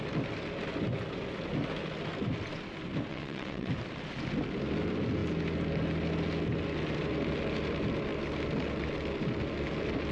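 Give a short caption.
Heavy rain on a car being driven, over the engine's low hum.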